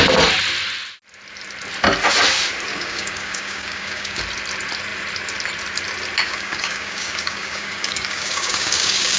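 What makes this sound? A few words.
boiling syrup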